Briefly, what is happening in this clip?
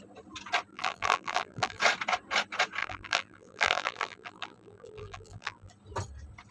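A cotton bedcover being handled and spread on a bed: a quick run of rustles and light clicks.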